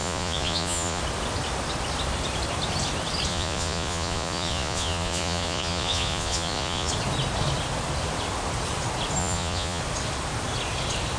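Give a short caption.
Small songbirds chirping in the background, with many short, high notes scattered throughout, over a steady low hum of distant city noise.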